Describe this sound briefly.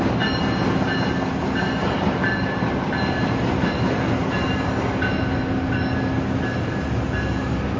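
GO Transit push-pull commuter train passing, pushed by its MP40PH locomotive, with steady wheel-on-rail noise. High thin squealing tones from the wheels come and go.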